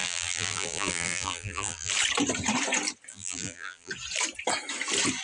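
Sea water sloshing and splashing irregularly against a small boat's hull, in uneven surges.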